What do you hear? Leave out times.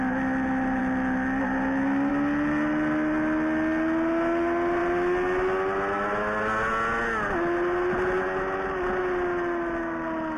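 Motorcycle engine heard from an onboard camera while riding, loud and continuous.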